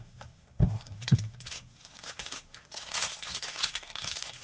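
A cardboard trading-card box handled and opened, with two soft thumps about a second in. Then the foil wrapper of a 2021 Topps Tier One baseball card pack crinkles and tears as it is opened.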